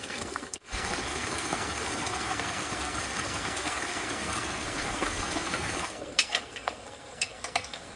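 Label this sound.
water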